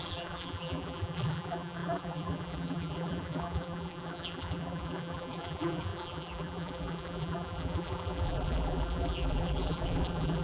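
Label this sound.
birds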